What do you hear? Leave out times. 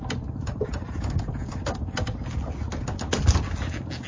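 Boat engine running at a steady low rumble, with scattered short knocks and clicks over it.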